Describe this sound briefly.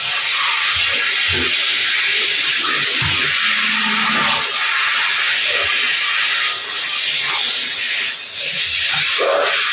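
Water spraying steadily from a handheld shower into a bathtub as hair is rinsed under it, with scattered small knocks.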